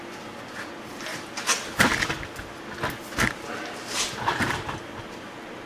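12-volt DC electric motor driving a worm-gear reducer, running with a steady hum. Irregular metallic knocks and clanks come in over it from about half a second in until near the end.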